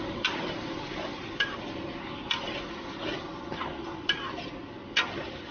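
Metal spatula clanging and scraping against a wok while stir-frying, over a steady sizzle and burner noise. Sharp clangs come about once a second, some ringing briefly.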